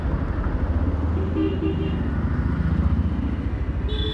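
Motorcycle engine running under way, heard from the rider's seat amid road traffic. A few short horn toots sound about one and a half seconds in, and another vehicle horn sounds near the end.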